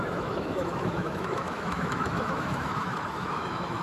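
Live-steam miniature Pacific locomotive hissing steadily with escaping steam.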